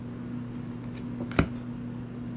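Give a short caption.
Cardboard game cards being handled and set down on a table one at a time, giving about seven sharp taps and snaps at uneven intervals over a steady low electrical hum.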